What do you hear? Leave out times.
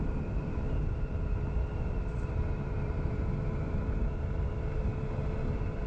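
Honda Ruckus scooter's 49cc four-stroke single-cylinder engine running at a steady cruise, an even drone, with wind rushing over the microphone.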